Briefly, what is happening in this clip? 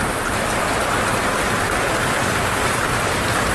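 Steady rain falling and pattering on surfaces, an even wash of sound with a few isolated sharp ticks scattered through it.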